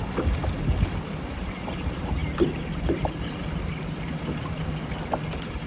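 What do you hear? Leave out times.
Wind buffeting the microphone and water lapping against a small fishing boat, with a low steady hum underneath and a few light clicks from handling rod, reel and tackle.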